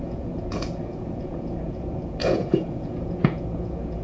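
Plastic squeeze bottle of yellow mustard being squeezed into a bowl: two short wet, sputtering squirts, about a second and two and a half seconds in, and a sharp click shortly after the second.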